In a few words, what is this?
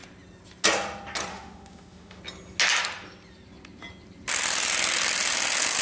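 impact wrench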